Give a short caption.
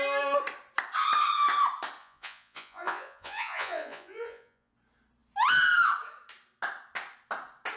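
People whooping and yelling in celebration.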